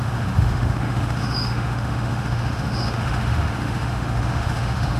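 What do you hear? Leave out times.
Outdoor rural ambience: a steady low rumble with a few soft thumps, and songbirds giving short chirps now and then.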